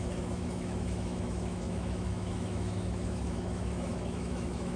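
Steady low mechanical hum of a running motor, with a constant tone.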